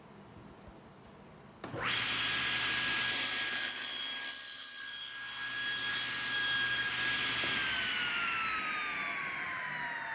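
Table saw switched on about one and a half seconds in, its blade whine steady while a board held upright in a tenoning jig is cut for a bridle joint for a few seconds. Near the end the saw is switched off and the whine falls steadily in pitch as the blade coasts down.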